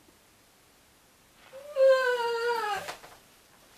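A woman's high-pitched wail of dismay: one drawn-out cry just over a second long, falling in pitch, starting about two seconds in.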